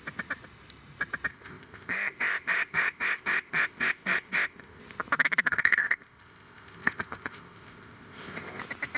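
Mallard duck call blown hard: a string of about nine loud, evenly spaced quacks, then a fast feeding chatter that stops abruptly. Fainter quacks come before and after it.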